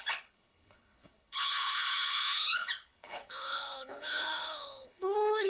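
A toddler crying in three long, high-pitched wails, each lasting over a second, starting about one and a half seconds in.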